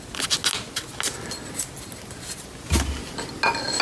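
Blue painter's tape being torn and pressed by hand around a steel tube: a handful of faint, sharp crackles and snaps. A dull knock comes about three seconds in.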